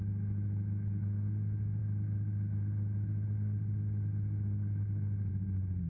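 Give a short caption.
ATV engine running while riding.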